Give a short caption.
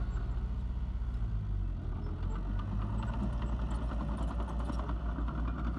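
Heavy diesel engines of a small crawler bulldozer and dump trucks running steadily.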